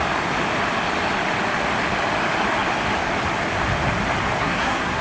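A steady, even rushing noise with no distinct events.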